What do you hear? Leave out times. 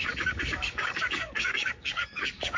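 A flock of ducks calling continuously, with many rapid overlapping short calls and quacks.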